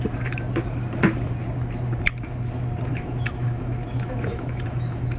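Close-up eating sounds of cooked boxfish being picked apart by hand and chewed: scattered small clicks and wet squishes, over a steady low hum.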